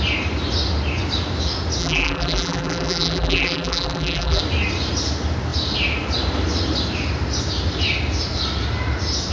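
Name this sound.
bird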